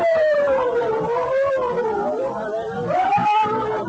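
A singing voice holding one long, wavering note that sinks slowly and then rises again near the end, part of a slow altar-call hymn.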